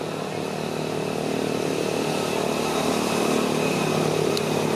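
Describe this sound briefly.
A motor engine running steadily in the background.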